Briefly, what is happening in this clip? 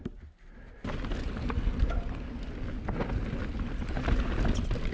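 Mountain bike ridden fast down a rough trail: wind buffeting the helmet camera's microphone with the rattle and clatter of tyres and bike over rocks and roots.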